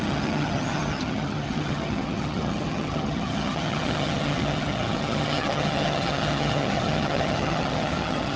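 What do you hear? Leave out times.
Surf washing onto rocky shore below, with wind on the microphone.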